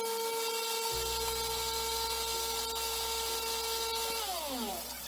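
Homemade mixer grinder, its electric motor spinning a blade inside an aluminium pot to grind dry grain into powder: a steady motor whine over the hiss of the grain. About four and a half seconds in the motor is switched off and winds down, its pitch falling away.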